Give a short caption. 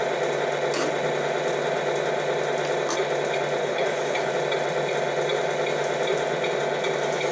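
A simulated diesel truck engine idling steadily through the small speaker of the model truck's sound unit, a buzzy hiss-laden running sound with faint regular ticking.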